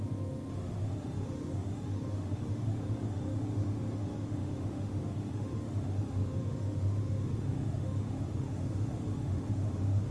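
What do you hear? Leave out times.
Cabin sound of a 1980 Ford Fiesta with its 1300cc four-cylinder engine, cruising at a constant motorway speed: a steady low drone.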